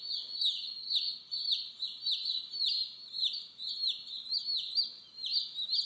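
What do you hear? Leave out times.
A box of newly shipped Light Brahma chicks peeping nonstop, many high, short peeps overlapping into a steady chorus.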